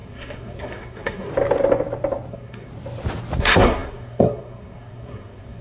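Golf iron striking a ball off a hitting mat: one sharp crack a little under three and a half seconds in, followed about half a second later by a softer knock.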